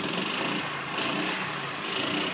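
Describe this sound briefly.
Club Car Pioneer 1200's 400 cc Kawasaki gas engine being revved up from idle.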